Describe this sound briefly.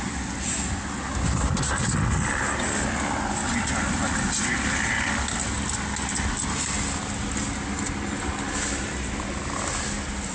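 Vehicle driving, heard from inside the cab: a steady low engine and road hum.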